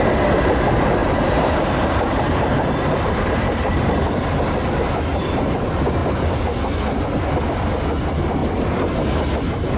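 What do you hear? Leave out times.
Empty coal hopper wagons of a long freight train rolling past, with a steady clickety-clack of wheels over the rails.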